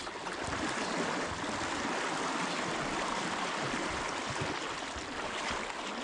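Swift river current rushing and splashing, a steady loud wash of water.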